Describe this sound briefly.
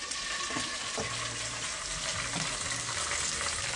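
Salmon fillets sizzling as they are laid into hot olive oil in a cast iron skillet, a steady frying hiss.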